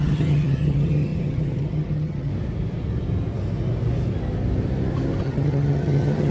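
A motor vehicle's engine running close by in street traffic: a steady low engine sound over general street noise.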